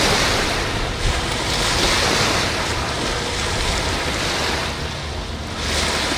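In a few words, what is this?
waves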